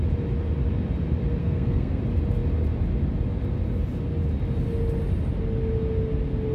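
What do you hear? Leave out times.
Jet airliner cabin noise heard from a window seat over the wing during landing: a steady low rumble with the engine's wavering hum.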